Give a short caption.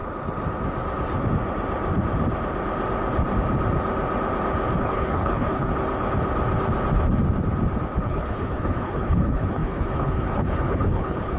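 Class 43 HST diesel power cars running as an InterCity 125 moves slowly over the station pointwork, with a steady high whine throughout and wind buffeting the microphone.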